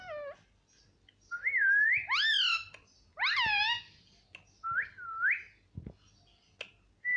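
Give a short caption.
Indian ringneck parakeet calling.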